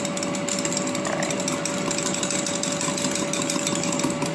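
Small metal whisk beating a sauce in a glass bowl: a fast, steady run of light clicks and scrapes against the glass, over a faint steady hum.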